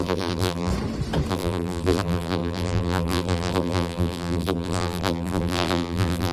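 Large hailstones, up to tennis-ball size, hammering the house, heard from inside behind a window: a dense, unbroken clatter of hard, irregular impacts over a low rumble.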